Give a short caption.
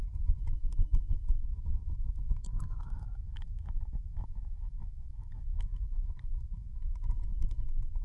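Wet ear-licking mouth sounds on a binaural dummy-head microphone's ear.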